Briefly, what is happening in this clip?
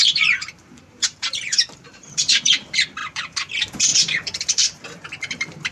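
Budgerigars chirping and chattering in quick runs of high notes.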